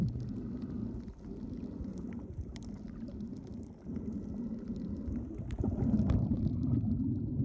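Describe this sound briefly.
Underwater sound picked up by a camera below the surface while snorkeling.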